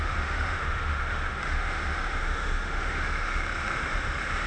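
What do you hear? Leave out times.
Racing kart's engine running steadily at speed, heard close up from on board, with a constant rushing noise.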